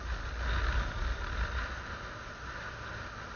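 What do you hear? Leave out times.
Wind buffeting a camera microphone in flight under a paraglider.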